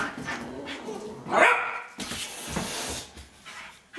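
Husky puppy barking and yipping up at a cat, the loudest a sharp rising yip about one and a half seconds in, with bursts of hissing between the barks.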